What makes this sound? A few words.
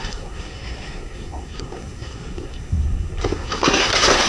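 fish splashing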